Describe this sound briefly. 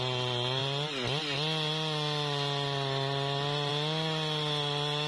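Husqvarna 3120 XP chainsaw's big single-cylinder two-stroke engine at full throttle with the bar cutting into the trunk of a trembesi (rain tree) being felled. The engine note sags and recovers again and again as the chain bites into the wood.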